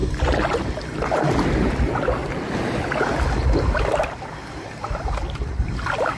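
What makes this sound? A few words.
water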